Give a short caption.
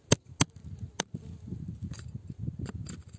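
A thin metal pick tapping and prying at hard volcanic rock.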